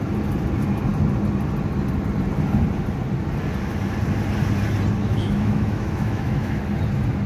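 Car engine running steadily with tyre and road noise, heard from inside the cabin of a manual car being driven in fourth gear.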